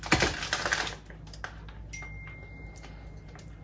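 A utensil scraping and clicking in a frying pan while tomato sauce is spread over a layer of sliced potatoes: one short rough burst about a third of a second in, lasting under a second.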